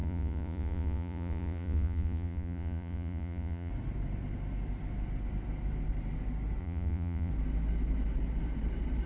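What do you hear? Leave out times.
Honda Civic's four-cylinder engine and road rumble heard from inside the cabin while driving in a low gear.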